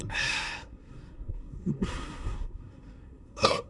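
A man's close-miked breathing and vocal noises: a loud breath about half a second in, another around two seconds, and a short sharp voiced gasp near the end.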